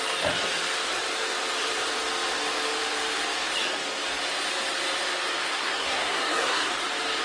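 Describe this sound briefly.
iRobot Roomba 565 robot vacuum running over a wooden parquet floor: a steady whir of its vacuum motor and brushes, with a few thin steady whining tones.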